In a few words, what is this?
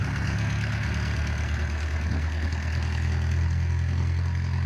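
engine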